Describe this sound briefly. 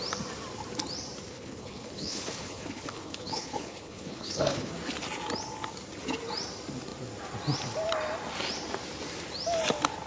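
Wild animal calls.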